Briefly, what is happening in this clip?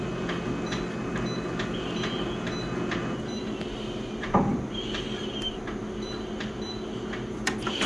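Low steady hum of an office copier idling, with faint regular ticking throughout.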